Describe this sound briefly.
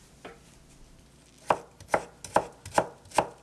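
Chef's knife slicing a peeled raw potato on an end-grain wooden cutting board.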